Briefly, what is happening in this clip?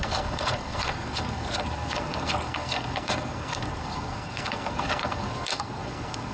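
Hand ratchet clicking as it backs out a 13 mm fan-shroud bolt. The clicks come in scattered strokes.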